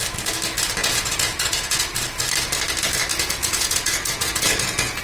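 Electric arc welder crackling and sputtering steadily as a bead is laid, the arc struck abruptly at the start.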